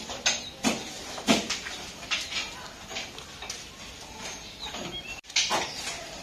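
Irregular knocks and clatter in a cattle shed as cows are handled on ropes: hooves on the concrete floor and the shed's fittings knocking, a dozen or so separate knocks with a low background between them.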